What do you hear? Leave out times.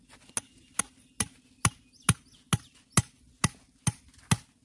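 Hand-held blows driving a stake into the soil.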